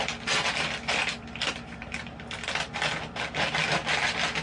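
Plastic courier mailer bag being handled and opened: irregular crinkling and rustling of the plastic, with quick scrapes and taps.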